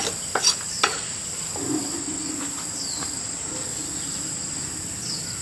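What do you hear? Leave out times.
A steady, high-pitched insect chorus of crickets or cicadas chirring.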